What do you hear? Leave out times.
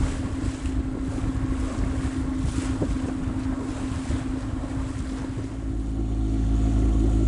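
Wind buffeting the microphone over choppy water, with a faint engine hum beneath.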